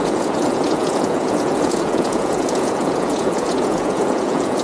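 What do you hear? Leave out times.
Rain falling steadily on a wet street: an even rushing hiss with the fine tick of individual drops.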